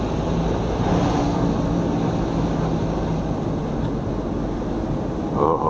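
Car driving slowly, heard from inside the cabin: the engine running with a low drone and tyre noise on the road. A short, steady higher tone comes in near the end.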